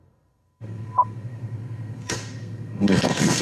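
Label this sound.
beep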